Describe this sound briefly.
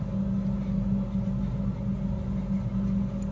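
A steady low background hum, like a fan or electrical hum, running evenly with no clicks or changes.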